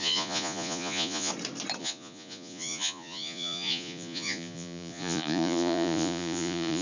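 Quick light metallic clicking as the piston and cylinder-block parts of a Komatsu PC200-8 excavator swing motor are handled and seated in the motor housing by hand, with birds chirping. About five and a half seconds in, a steadier low humming sound comes in.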